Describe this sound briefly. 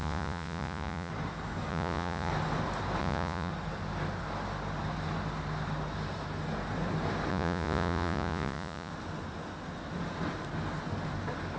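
Tram running along its track, heard from on board: a steady low electric hum under a continuous rumble of wheels on rail.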